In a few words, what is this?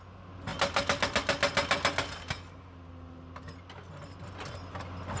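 hydraulic breaker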